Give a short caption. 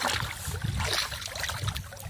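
Hands sloshing and splashing through shallow muddy water while groping in the mud for fish, in repeated irregular splashes.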